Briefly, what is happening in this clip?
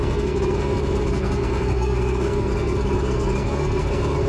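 Force 120 two-stroke outboard motor running steadily out of the water on a garden-hose flush, with an even, unbroken engine note.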